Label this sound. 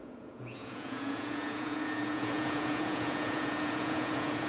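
escalator cleaner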